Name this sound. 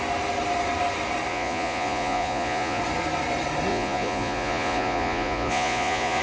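band saw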